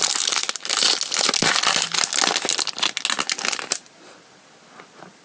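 Foil Pokémon booster pack wrapper being torn open and crinkled in the hands, with one sharp loud crackle about one and a half seconds in. The crinkling stops abruptly about four seconds in.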